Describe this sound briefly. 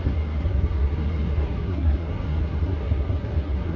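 Steady noise of a Boeing 777 taxiing, heard from the flight deck: an even low rumble with a faint, steady high whine, and a few faint clicks.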